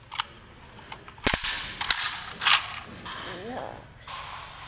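Hard plastic toy mouse clicking and rattling as a baby monkey handles it, with a loud sharp snap about one and a half seconds in and another click a second later.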